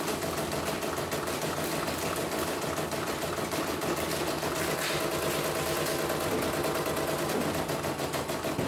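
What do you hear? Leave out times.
A CNY computerized embroidery machine stitching a design, a steady fast run of needle strokes over the motor's hum, with a few sharper clicks now and then. The machine is running on a freshly fitted rotary hook, stitching without snagging.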